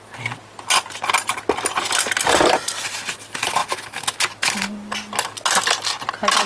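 Light metallic clicks and taps, irregular, as knitting machine latch needles and small metal parts of a Brother machine are handled and set down, with one louder knock about two and a half seconds in.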